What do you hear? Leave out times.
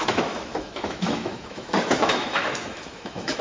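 Irregular knocks and clattering.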